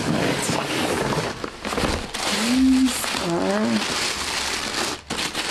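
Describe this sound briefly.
Thin tissue paper rustling and crinkling as it is pulled and crumpled out of a cardboard shoebox to unwrap a pair of sneakers.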